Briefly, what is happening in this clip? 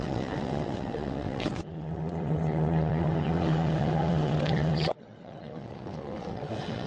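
Wind buffeting the microphone and sea water sloshing aboard a whale-watching boat, with faint people's voices in the background. The sound jumps abruptly several times at edits, and in one stretch a steady low engine-like hum joins in.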